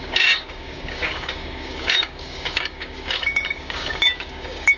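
Hand-wound strap winch on a tow truck's wheel lift: irregular metal clicks and knocks from the spool and its ratchet as the yellow tie-down strap is wound back onto it, over a steady low hum.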